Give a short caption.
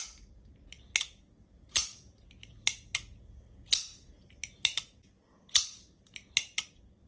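Grimsmo Norseman titanium flipper knife being flipped open and closed over and over.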